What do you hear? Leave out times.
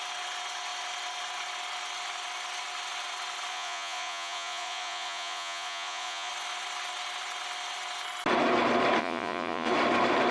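Metal lathe turning down a steel shaft, the cutting tool taking a steady cut with a constant high whine running through it.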